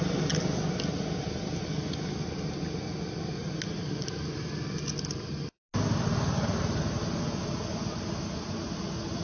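Steady low rumble of a motor vehicle engine running nearby, with a few faint sharp clicks; the sound cuts out completely for a moment about five and a half seconds in.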